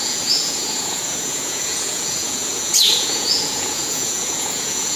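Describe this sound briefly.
Rainforest ambience: a steady high-pitched insect drone.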